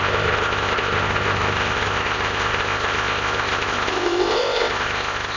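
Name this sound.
small motor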